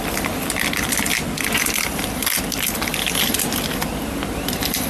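Plastic cheese-packet wrapper crinkling softly as it is peeled open, with scattered crackles; the sharpest come at the very start and about two and a half seconds in.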